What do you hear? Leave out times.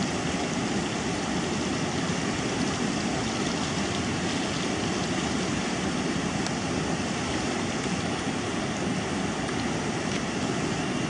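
Class 3 whitewater rapids rushing in a steady roar of churning water.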